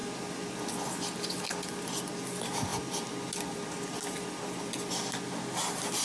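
Pokémon trading cards being handled and laid down on a plastic mat: scattered light clicks and brief rustles of card stock, sharpest about three and a half seconds in and clustered near the end, over a faint steady hum.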